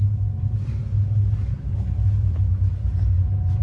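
Steady low machinery hum with a faint high tone that comes and goes.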